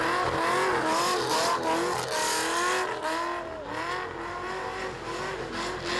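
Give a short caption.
A muscle car doing donuts: the engine is held at high revs and keeps rising and falling while the rear tyres spin and squeal on the asphalt.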